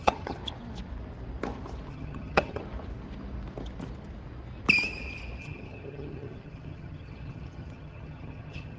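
Tennis racquets striking the ball in a baseline rally on a hard court: several sharp pops about a second or so apart, the loudest about five seconds in with a brief high squeal after it, then no more hits.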